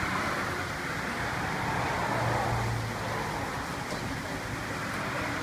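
Steady rushing splash of seawater pouring into a live-fish tank through its circulation pipes, with a brief low hum about halfway through.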